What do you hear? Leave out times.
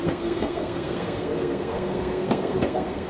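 Electric train pulling out of the platform and passing close by: a low motor hum that rises in pitch as it gathers speed, over the rumble of the cars, with wheels clacking over rail joints and squealing.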